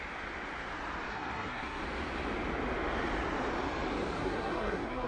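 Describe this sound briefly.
Jet engine noise from a Singapore Airlines Airbus A380's four Rolls-Royce Trent 900 engines as the airliner rolls out along the runway after landing.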